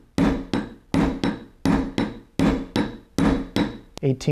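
Small gunsmithing hammer tapping a punch to drive a roll pin into a CZ P-07 pistol slide on a bench block: about ten sharp strikes, roughly two and a half a second, each with a brief ring.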